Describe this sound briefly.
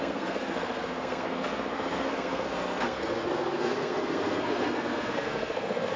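Heavy diesel tractor engine running under load as the tractor works through deep mud, steady for the first two-thirds.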